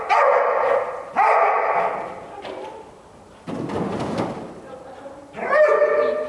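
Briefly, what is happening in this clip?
A dog barking repeatedly.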